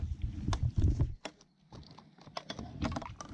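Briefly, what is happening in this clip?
Water sloshing against the hull of a small inflatable fishing craft, with irregular knocks, bumps and scrapes of a fly rod and line being handled while a small fish is brought in alongside.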